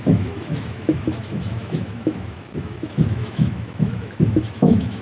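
Marker pen writing on a whiteboard: a run of short, separate strokes as a word is written out.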